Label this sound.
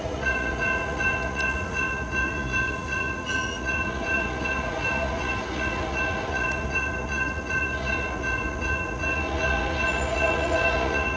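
train horn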